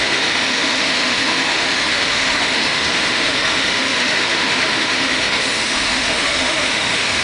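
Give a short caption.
Band sawmill running steadily, its blade sawing lengthwise through a slab of dry teak, with a steady high whine over the machine noise.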